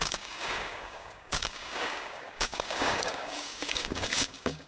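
Three shotgun shots, about a second apart, fired at a flushed pheasant in flight, each with a long rolling echo; a fainter crack follows near the end.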